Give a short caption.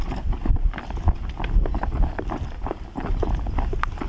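Wind buffeting the microphone in a steady low rumble, with many irregular light clicks and taps throughout.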